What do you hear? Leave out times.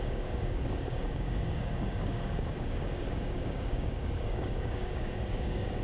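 Kawasaki Ninja 250's parallel-twin engine running steadily through a BEET NASSERT Evolution Type II titanium slip-on muffler, under a constant rush of wind noise with no clear revving.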